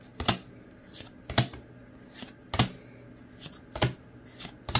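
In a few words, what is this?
trading cards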